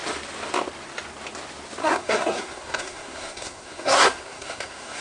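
Zipper on the big front pocket of a Shimoda X70 backpack being pulled open in a few strokes, with the loudest and quickest zip about four seconds in.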